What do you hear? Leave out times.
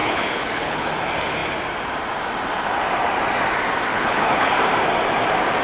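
Twin-engine jet airliners taxiing at idle thrust, a steady whooshing engine rumble.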